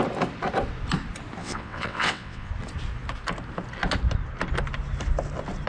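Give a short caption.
Hand screwdriver with a T30 Torx bit turning a roof-rail mounting bolt: a run of irregular small clicks and metal taps.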